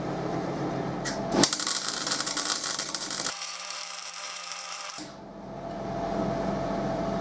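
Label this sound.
welder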